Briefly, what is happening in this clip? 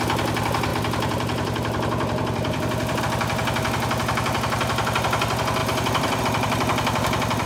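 Yanmar YC90-G walk-behind tiller's 9 hp single-cylinder diesel engine running steadily under load, driving its spinning rotary tines.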